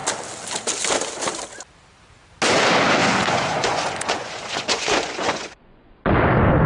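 Report of an AR-15 carbine firing a 5.56mm NATO round through drywall into water jugs, dying away with a string of sharp cracks; the same shot sounds again about two and a half seconds in and dies away the same way. Near the end it comes in once more as a low, muffled boom, slowed down with the slow-motion replay of the jugs bursting.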